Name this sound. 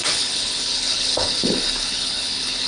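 welding arc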